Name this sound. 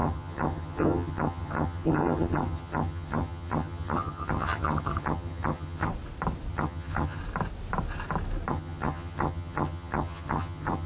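fuel pump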